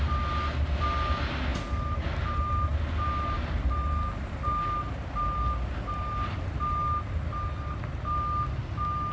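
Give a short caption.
Car-carrier truck reversing, its engine running low and steady.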